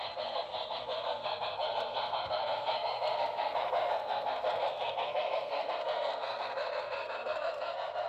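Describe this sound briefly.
HO scale model passenger train rolling past close by.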